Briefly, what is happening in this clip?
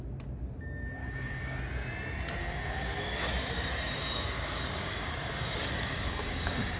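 Tefal X-Force Flex cordless stick vacuum running on a wooden floor.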